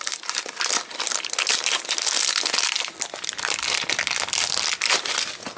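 A plastic blind-bag packet crinkling and tearing as it is handled and opened, a dense run of sharp crackles that stops shortly before the end.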